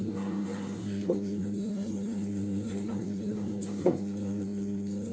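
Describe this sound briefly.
Steady low electrical mains hum.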